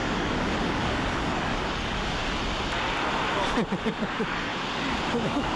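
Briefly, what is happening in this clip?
Wind buffeting the microphone over the wash of surf in the shallows, a loud steady rushing noise.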